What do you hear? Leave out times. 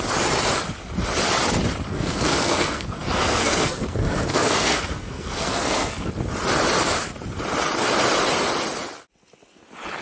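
Skis carving down a groomed piste.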